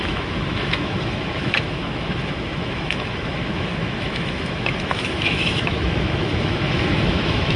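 Footsteps of people walking past on rocky, brushy ground: two sharp knocks about one and a half and two and a half seconds in, and short crunching rustles later on. These sit over a steady outdoor rush.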